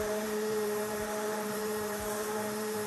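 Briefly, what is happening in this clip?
Electric random orbital sander running steadily against a car bonnet, sanding back the paint: a constant motor hum with a few higher tones that waver as the sander is moved over the panel.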